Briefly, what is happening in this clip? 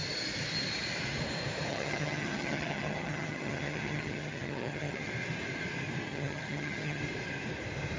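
Electric passenger train passing close by on a curve.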